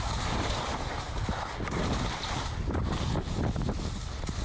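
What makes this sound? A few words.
wind noise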